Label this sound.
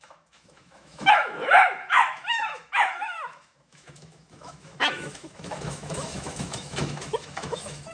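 dog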